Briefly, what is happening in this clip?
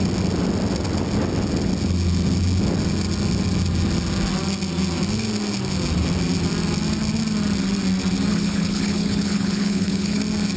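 Multirotor drone's electric motors and propellers buzzing steadily, heard up close from the camera mounted on it.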